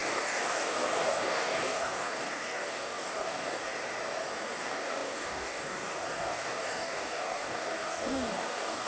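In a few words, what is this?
hair dryer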